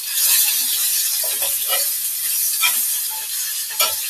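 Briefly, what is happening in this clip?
Tuna steaks with pieces of pepper and onion sizzling in a skillet on a gas stove, with a steady high hiss. A utensil scrapes and taps against the pan at irregular moments as the food is stirred.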